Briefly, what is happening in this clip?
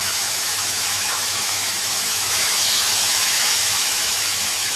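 Chicken pieces sizzling in hot oil in a frying pan, a loud, even spattering hiss.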